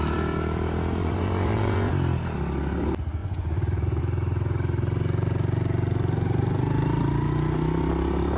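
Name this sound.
pit bike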